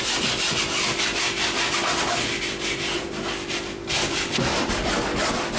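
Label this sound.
paintbrush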